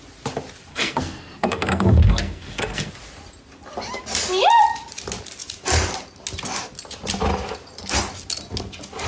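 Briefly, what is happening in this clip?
A Labrador moving about at close range, with scattered light clicks and taps.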